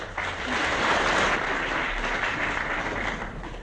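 Audience applauding on an old archive recording: dense, steady clapping that eases slightly near the end.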